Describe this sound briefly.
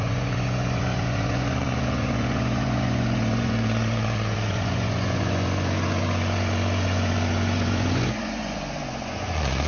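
Iseki farm tractor's diesel engine running hard as the tractor tries to drive out of deep paddy mud, belching black smoke.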